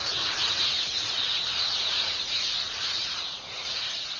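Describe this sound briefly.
Large petrol fire burning around a composite propane cylinder, crackling.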